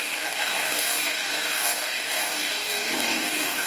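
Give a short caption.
Wood lathe running with a steady hum while a hand-held turning chisel cuts a spinning wooden chair leg: a rough scraping hiss that swells and eases as the tool is worked along the wood.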